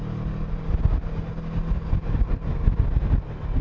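Kawasaki Versys 650's parallel-twin engine running at a steady cruise, with wind rumbling on a helmet-mounted microphone.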